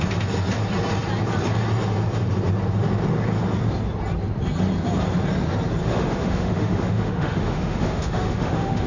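Electric trolley car running on street track, heard from the driver's platform: a steady low hum with a few faint clicks.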